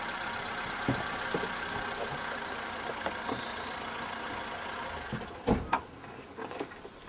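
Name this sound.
car engine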